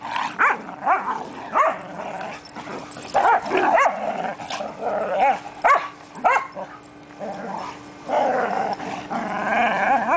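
Several dogs play-fighting, with short sharp barks scattered throughout and a longer stretch of continuous growling near the end.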